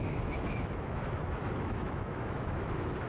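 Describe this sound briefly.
Mountain bike running fast down loose volcanic gravel: tyres crunching and rattling over stones, with heavy wind rushing over the camera's microphone.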